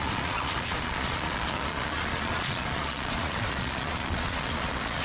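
Half-and-half poured from a carton into a pot of cooked vegetables: a faint, steady liquid pour, with a few light clicks.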